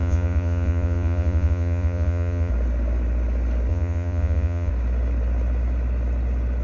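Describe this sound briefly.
Zetor 4340 tractor's diesel engine working under load, pulling a three-furrow plough through the soil.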